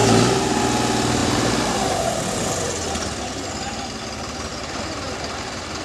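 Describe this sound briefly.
Diesel farm tractor engines idling.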